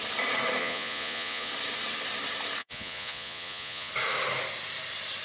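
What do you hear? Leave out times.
NGG16 Garratt steam locomotive standing with steam hissing steadily.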